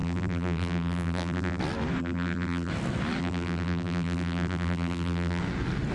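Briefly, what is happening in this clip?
Dirt bike engines running and revving up and down as motocross bikes ride a dirt track.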